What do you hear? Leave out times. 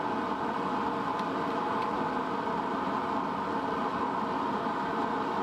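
A steady, unchanging drone of several held tones.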